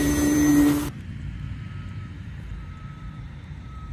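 Propeller and electric motor of a 3D-printed RC model warplane running close with a steady, loud whine. About a second in it drops abruptly to a faint, distant hum.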